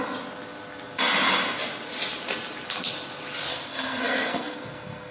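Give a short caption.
Glass strips being handled and set down on a hard workbench.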